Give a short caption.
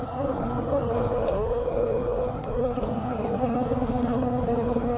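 Inside an Alstom Citadis tram running along its line: a steady rolling rumble with a clear electric motor whine. The whine holds level.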